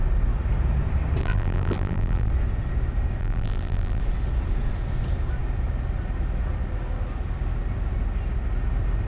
Sound effects > Vehicles
250805 094811 PH Travelling in the back of a bus
Travelling in the back of a bus. I made this recording while sitting on the lasts seats, in the back of a bus travelling between Tanza and Manila, in the Philippines. One can hear the atmosphere in the vehicle, with the engine, the bumps of the road, the driver honking sometimes, as well as some people talking and/or eventually using their mobile phones to watch some videos or make some video calls (but nothing disturbing), and the doors of the bus opening and closing when someone comes in or exits. Recorded in August 2025 with a Zoom H5studio (built-in XY microphones). Fade in/out applied in Audacity.
doors, horn, Philippines, soundscape, travel